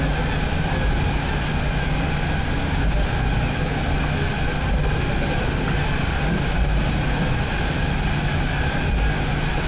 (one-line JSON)
{"title": "Lake View, Sinazongwe, Zambia - sounds in my room after dark...", "date": "2016-08-16 19:17:00", "description": "...closed doors and windows are not something I consider appealing… even though the result may be - not only acoustically, a bit worrying…. first, you'll mainly hear the alarmingly high-pitch sounds of insects... then motor sounds from the rigs on the lake begin mixing in…", "latitude": "-17.26", "longitude": "27.48", "altitude": "498", "timezone": "GMT+1"}